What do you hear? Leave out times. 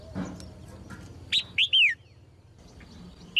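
Red-whiskered bulbul calling.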